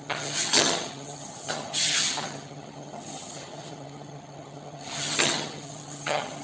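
A wooden bread peel scraping and knocking against a deck oven's stone floor and metal edge as baked flatbreads are unloaded into a wire basket: a few short scrapes and knocks, the loudest about a second in and another near the middle. Under it runs the steady hum of the bakery's oven machinery.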